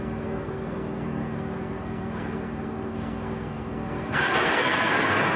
Antoniusschacht, Zürich, Schweiz - Tunnelbau S-Bahn
Menzi Muck, Totale
1987
9 May, 16:36